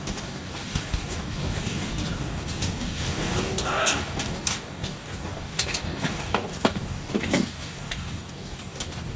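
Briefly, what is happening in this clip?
Steady background noise with faint, distant voices and a few sharp clicks from handling.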